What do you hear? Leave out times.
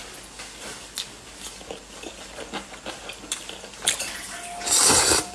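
A person slurping and chewing rice noodles from luosifen (river-snail rice noodle soup) close to the microphone.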